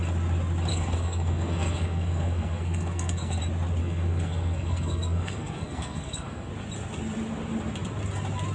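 Intercity bus heard from inside the cabin while driving: a steady low engine drone that drops away about halfway through, with a lower hum returning near the end, over light clicking and squeaking rattles from the bus body.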